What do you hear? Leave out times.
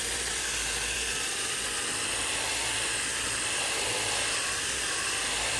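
8-inch orbital sander with 40-grit paper running without a break, sanding down cured short-strand fibreglass body filler; its pitch wavers slightly.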